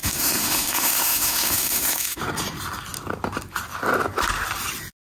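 Packaging crinkling and rustling under hands as a small wrapped package is handled and opened, densest in the first two seconds, then sparser with a few small clicks and a sharper tap about four seconds in. It cuts off abruptly near the end.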